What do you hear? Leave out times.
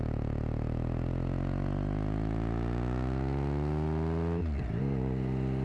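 Triumph Sprint GT's three-cylinder engine running through a Delkevic aftermarket exhaust, recorded close to the silencer while riding.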